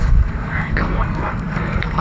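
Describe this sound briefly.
Pond water splashing and sloshing, with scattered small splashes and drips, over a steady low rumble.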